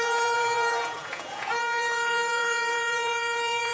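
A fan's horn blown in long steady blasts: one that stops just over half a second in, then after a short gap another of about two seconds, over voices from the stands.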